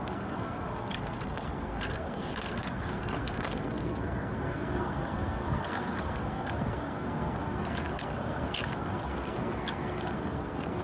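Light metal jingling and clinking at irregular moments from the tags and clip on a small dog's collar and leash as it walks, over a steady low background hum.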